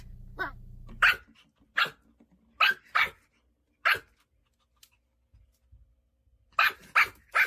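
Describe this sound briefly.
Pomeranian puppy barking: about twenty short, high, yappy barks in uneven bursts, opening with one longer wavering bark-whine.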